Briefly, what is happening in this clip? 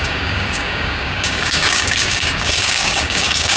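Foil wrapper of a Panini Select football card pack being torn open and crinkled by hand. The crackling comes in two spells.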